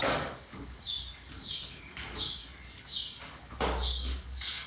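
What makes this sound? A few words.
chirp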